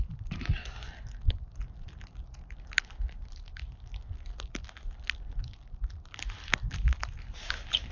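Snow and ice crunching, with many irregular sharp clicks and a low rumble underneath.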